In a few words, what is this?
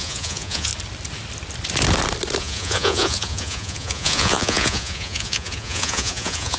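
rustling vegetation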